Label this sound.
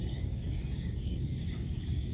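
crickets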